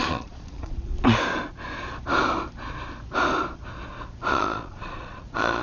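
A man breathing hard and fast, about one heavy gasping breath a second, out of breath with excitement.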